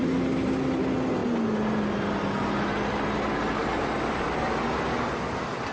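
Heavy truck pulling a long drawbar trailer, its engine running steadily as it drives slowly through a bend; the engine note drops slightly about one and a half seconds in.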